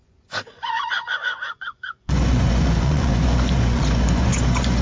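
A man's brief breathy chuckle in a few short pulses, cut off suddenly about two seconds in. Then a steady low rumble and hiss of room noise with a few faint clicks.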